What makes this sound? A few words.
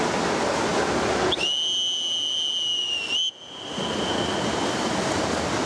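whistle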